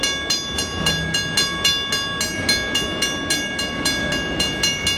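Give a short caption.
A freight train of autorack cars rolling past at a grade crossing, the wheels rumbling and clacking on the rails. Over it a railroad crossing bell dings in a steady, rapid rhythm.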